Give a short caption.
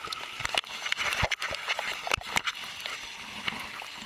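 Water gushing and splashing down a waterslide chute, heard close up as a steady rush.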